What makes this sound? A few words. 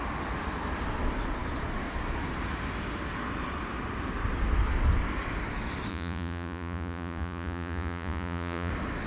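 jet engine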